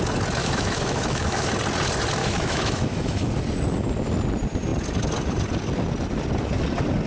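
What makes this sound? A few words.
diesel locomotive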